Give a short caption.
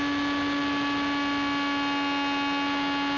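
HobbyKing Bixler's 2200 kV brushless electric motor and pusher propeller whining steadily.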